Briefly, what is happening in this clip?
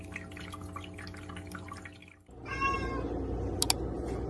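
Water-drop pet fountain humming steadily with faint dripping ticks.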